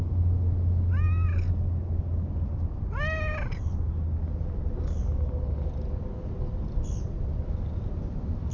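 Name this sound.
cat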